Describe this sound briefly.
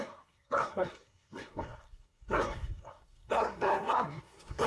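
Dog barking repeatedly.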